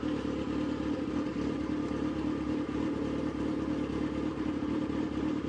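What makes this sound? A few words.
motorcycle engine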